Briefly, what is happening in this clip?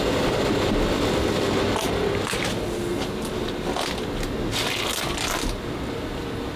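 Dry wood and palm-frond debris crackling and snapping in a string of sharp, irregular cracks as someone pushes and steps through collapsed roof timbers.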